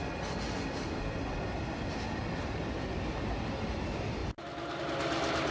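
Model train rolling past close by on the next track, its wheels clicking steadily over the rails. About halfway through the sound breaks off for an instant and comes back louder, with a steady whine, as the model diesel locomotive passes.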